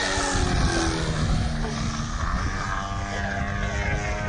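Radio-controlled model aerobatic plane flying overhead, its propeller and motor note sliding up and down in pitch as it manoeuvres. A rough low rumble of wind on the microphone runs underneath.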